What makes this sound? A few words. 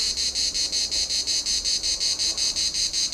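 cicada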